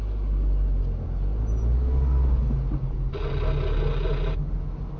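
Low, steady rumble of a car's engine and running gear heard from inside the cabin as the car moves off slowly. About three and a half seconds in, a brighter sound with a wavering pitch cuts in for about a second.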